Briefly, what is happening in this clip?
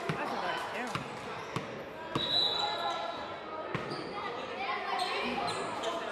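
Basketball bouncing on a hardwood gym floor during a game, with spectators' voices echoing in a large gymnasium.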